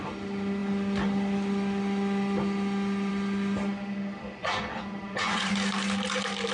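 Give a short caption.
Hydraulic log splitter's motor and pump humming steadily.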